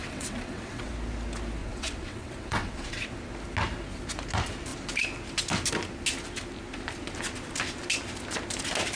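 Basketball bouncing on a concrete court: a few sharp, loud bounces about a second apart, then lighter irregular knocks and scuffs from the ball and sneakers as play goes on.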